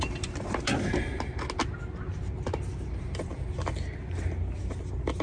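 Screwdriver clicking and scraping on the screws of a plastic chalk line reel as it is taken apart, with scattered small plastic clicks and one sharper knock about half a second in, over a low steady rumble.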